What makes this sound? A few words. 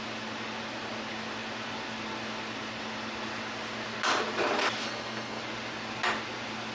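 pot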